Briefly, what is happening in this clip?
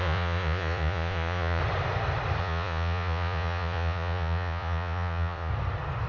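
Boeing 737-800's CFM56-7B jet engines running loud on the landing rollout, ground spoilers up.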